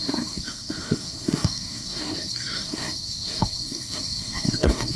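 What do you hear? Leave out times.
Heavy paving slabs being set onto bare soil and stamped down with rubber boots.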